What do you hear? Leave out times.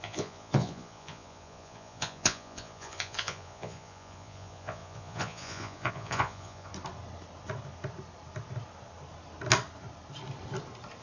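Plastic K'nex rods and connectors being fitted together by hand: quiet, irregular sharp clicks and snaps with brief rustling of the pieces.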